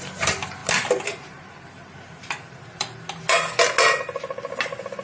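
Metal clicks and clanks of an aluminium pressure cooker lid being twisted free and lifted off the pot, the loudest knock about three and a half seconds in, over a steady low hum. A buzzing tone is heard for the last second or so.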